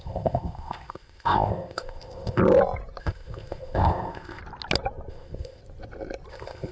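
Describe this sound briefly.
Water gurgling and sloshing around a swimming spearfisher's camera, underwater and at the surface.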